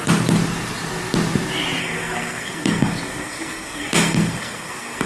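Fingers pressing the keys of a 4x4 membrane keypad to enter a code, heard as about ten faint, irregular soft clicks and taps.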